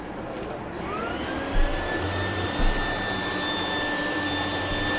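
Vacuum cleaner motor switched on about a second in, its whine rising and then holding at a steady pitch as it sucks foam packing peanuts out of a vehicle, with two dull low thumps shortly after it starts.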